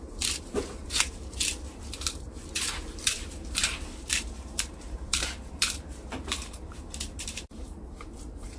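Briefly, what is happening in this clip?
Salt being worked over raw black cod steaks by a gloved hand.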